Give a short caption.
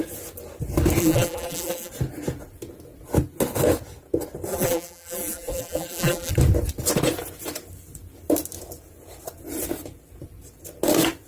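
A taped cardboard box being torn open by hand: irregular ripping, scraping and rustling of cardboard and packing tape, with a few sharp snaps.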